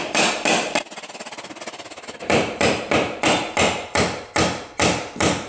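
Small hammer tapping a cut piece of luxury vinyl plank flooring into place. It makes sharp knocks about three a second, pauses for about a second and a half early on, then taps steadily again.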